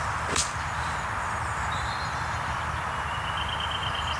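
A golf club strikes the ball once, a single sharp crack, as the ball is chopped out sideways from beside a tree trunk.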